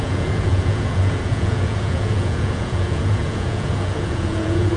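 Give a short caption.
Amtrak Illinois Zephyr passenger train rolling along the track, a steady low rumble.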